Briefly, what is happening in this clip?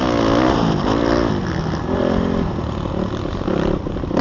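Single-cylinder motocross bike engine heard from the rider's helmet, revving hard up and down through the gears. The throttle is shut off briefly a few times.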